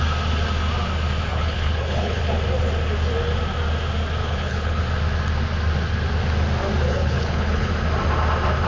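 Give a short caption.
Cruise ship's diesel engines running with a steady low drone, with scattered crew voices calling between the boats during mooring.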